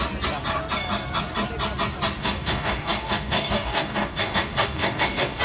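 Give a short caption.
Miniature steam locomotive chuffing in a quick, even rhythm as it pulls its passenger cars along.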